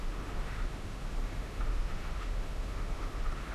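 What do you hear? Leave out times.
Canoe paddle strokes.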